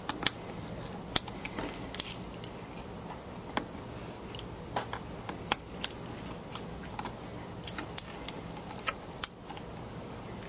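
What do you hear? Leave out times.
Irregular small clicks and taps of a precision screwdriver and small tools on the tiny screws and metal frame of an iPhone 5 as the screws holding its logic board are taken out.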